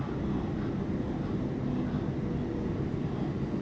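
Waratah Series 2 electric train running, a steady low rumble heard from inside the carriage.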